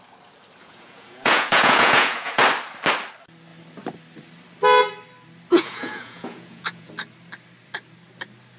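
A quick string of loud firecracker pops lasting under two seconds, then a single short car horn honk about four and a half seconds in, followed by a few faint clicks.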